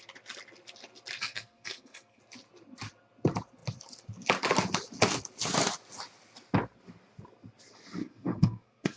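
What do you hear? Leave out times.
Clear plastic shrink-wrap being torn off a sealed card box and crumpled by hand.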